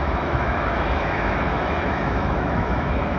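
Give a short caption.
Steady jet-engine noise of a twin-engine wide-body airliner, an Airbus A330, taxiing at low power: an even, continuous rushing sound.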